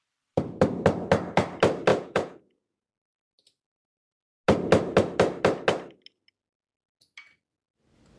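Mallet tapping a metal pin down into a toy tractor's metal body: two quick runs of knocks, about nine and then seven strikes, some four to five a second.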